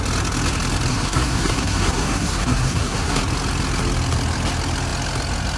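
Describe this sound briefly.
Extra 300L's six-cylinder Lycoming aircraft engine running steadily at idle just after start-up, propeller turning.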